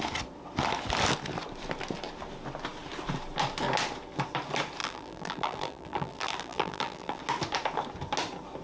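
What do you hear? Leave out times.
Foil freeze-dryer bag crinkling and rustling as it is opened and filled with freeze-dried shredded hash browns from a metal tray.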